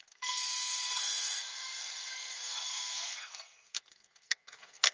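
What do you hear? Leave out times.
Plunge track saw running along its guide rail and cutting plywood sheet: four cuts.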